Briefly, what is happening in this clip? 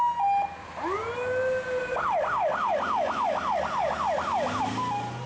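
Fire engine sirens of several departing fire-brigade vans: a fast warbling yelp.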